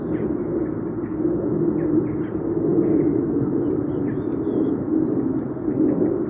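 Outdoor ambience: a steady low rumble with scattered faint bird chirps over it.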